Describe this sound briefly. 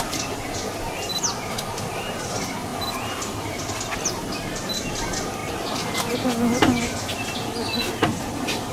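Rainforest ambience: birds calling with many short high chirps and brief whistles over a steady insect hum.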